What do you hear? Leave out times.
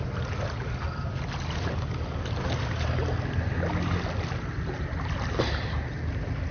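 Wading steps sloshing through shallow floodwater, over a steady low rumble.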